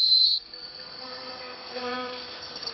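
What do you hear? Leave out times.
Insect sounds.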